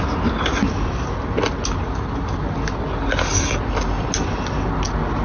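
Eating sounds: a mouthful of pea eggplants being chewed, with a few scattered sharp clicks and a brief crunchy crackle about three and a half seconds in.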